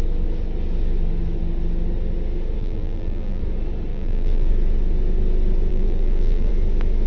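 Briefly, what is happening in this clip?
Double-decker bus's diesel engine idling with a steady low rumble, heard from inside on the top deck.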